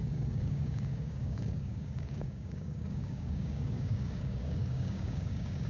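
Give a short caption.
A large pack of motorcycles riding slowly past together, their many engines blending into one dense, steady, low rumble.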